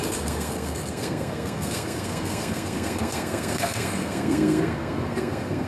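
Several domestic pigeons cooing, a steady low murmur with a louder coo about four and a half seconds in. A couple of sharp clicks come in between.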